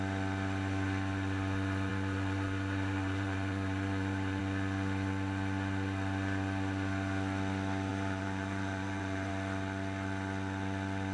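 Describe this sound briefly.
Airboat engine and its large air propeller running steadily as the boat cruises: a loud, constant, even-pitched sound with a strong low hum.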